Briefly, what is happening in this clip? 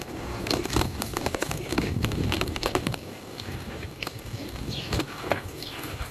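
Bicycle being ridden over pavement and tarmac: tyres rolling.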